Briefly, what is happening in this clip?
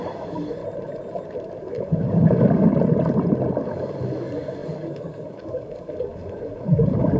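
Scuba diver breathing through a regulator underwater.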